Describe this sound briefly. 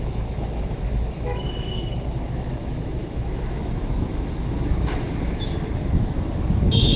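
Steady low rumble of a car engine running and street traffic.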